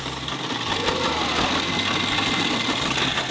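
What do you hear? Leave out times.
Electric shaved-ice machine's motor running and grinding ice, a steady loud mechanical whir with a rough rattle as the shaved ice sprays out.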